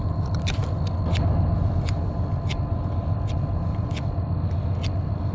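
Folding pocket knife whittling a willow stick: a string of short, sharp scrapes, roughly two a second, over a steady low drone.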